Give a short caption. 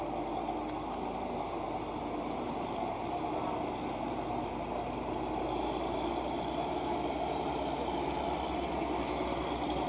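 Heavy diesel truck engines labouring up a steep hairpin climb: a steady low rumble that grows louder as a loaded truck comes round the bend.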